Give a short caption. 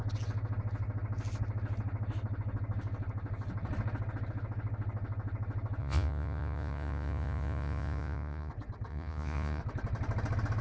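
Tractor diesel engine running steadily while powering a homemade PTO-driven earth auger as it drills into the soil.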